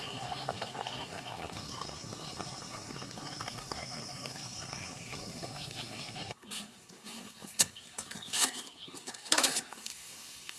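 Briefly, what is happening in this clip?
Pasta water boiling hard in a camping pot on a gas canister stove, a steady dense hiss and bubbling.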